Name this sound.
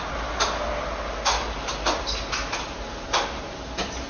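clicks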